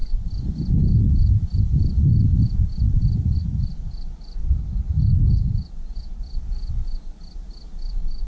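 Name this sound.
insect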